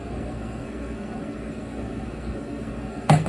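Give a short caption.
Steady low hum of room background noise.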